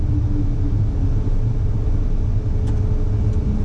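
Steady low rumble of cockpit noise in a Cessna Citation M2 taxiing after landing, its twin turbofans at idle, with a faint steady hum.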